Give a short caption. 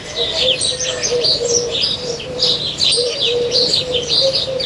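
Many small birds chirping and twittering densely and without pause.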